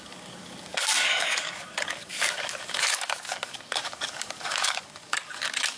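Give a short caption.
Toy foam-dart gun being fired and handled.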